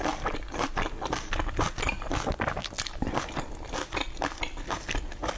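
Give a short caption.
Close-miked chewing and biting of dumplings: a dense run of short, irregular wet mouth clicks and crackles.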